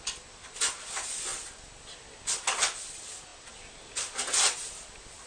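A bag rustling as sugar is shaken out of it into a mixing bowl, in several short bursts.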